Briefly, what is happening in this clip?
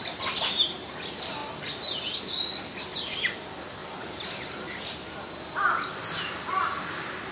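Birds calling.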